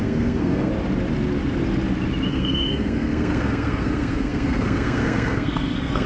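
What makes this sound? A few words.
motorcycle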